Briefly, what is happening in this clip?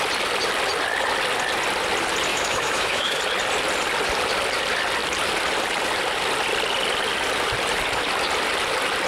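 Steady rush of flowing water, like a stream.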